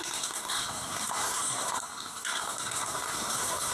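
Cumin seeds and green herb paste sizzling in hot oil in a small pan for a tempering: a low, steady frying hiss with small crackles, dipping briefly about halfway through.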